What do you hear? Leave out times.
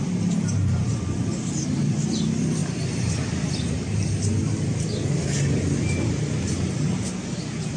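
Road traffic.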